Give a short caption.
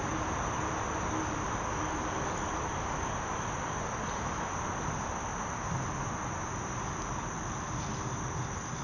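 Steady, unbroken high-pitched trilling of insects in the woods, over a constant broad background hiss.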